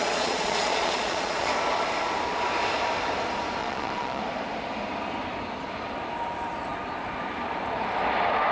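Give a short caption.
Airbus A320 airliner's jet engines passing close on short final.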